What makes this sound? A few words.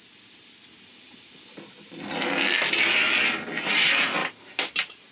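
rope through pulley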